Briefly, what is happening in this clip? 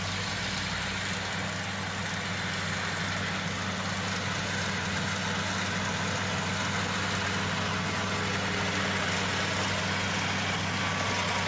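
Kubota combine harvester's diesel engine running steadily as it cuts rice, growing gradually louder as the machine drives closer.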